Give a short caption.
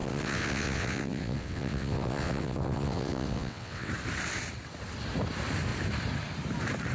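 Wind buffeting the microphone of a camera carried by a skier moving downhill, a steady low rumble.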